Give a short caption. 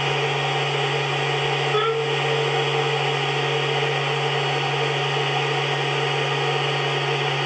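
Tormach PCNC 1100 CNC mill running as a lathe, its spindle turning acetal bar stock. It makes a steady machine whine and hiss, with a low hum that shifts pitch in steps a few times.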